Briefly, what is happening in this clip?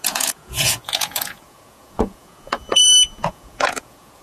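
Close-miked handling sounds of makeup products and tools on a hard tabletop.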